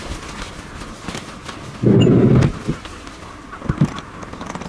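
Camping tarp being handled and pulled up against the side of a van: a short loud rustle of fabric about two seconds in that ends in a sharp knock, with fainter knocks and rustles around it.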